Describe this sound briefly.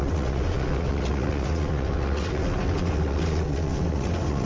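SAME Tiger Six tractor's six-cylinder diesel engine working steadily under load, heard from inside the cab, together with the Seppi M. flail mulcher shredding corn stalks.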